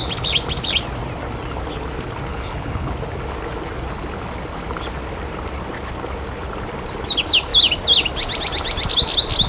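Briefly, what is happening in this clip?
Plumbeous seedeater (patativa) singing.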